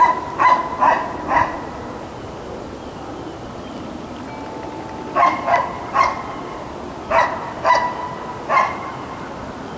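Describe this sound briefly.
A dog barking in two bouts of quick, sharp barks.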